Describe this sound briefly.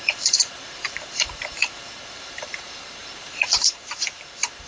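Typing on a computer keyboard: irregular, scattered key clicks, some sharper than others.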